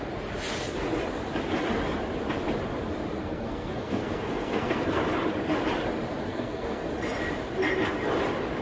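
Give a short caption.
Freight train of autorack cars rolling past close by: a steady rumble with wheels clacking over rail joints.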